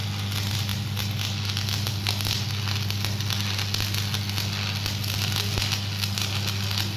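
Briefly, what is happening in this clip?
Stick (shielded metal arc) welding arc crackling and sizzling steadily as an electrode burns along a steel pipe joint, over a steady low hum.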